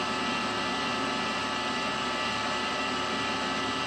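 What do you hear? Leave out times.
CNC milling machine with an end mill cutting cast iron: a steady cutting noise with several high held tones.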